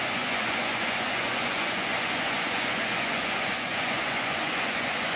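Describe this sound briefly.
Mountain creek water cascading over rock ledges and small waterfalls: a steady, full rush of white water.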